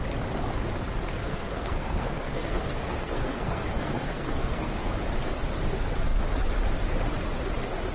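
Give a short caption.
Steady rushing hiss of a nearby river flowing.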